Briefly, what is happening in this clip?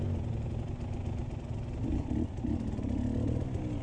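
Enduro dirt bike engine running on a rough trail.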